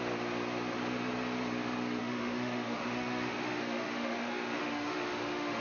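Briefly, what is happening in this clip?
2003 Suzuki GSX-R 600's inline-four engine being started: a few clicks and a faint steady whine as the ignition is switched on.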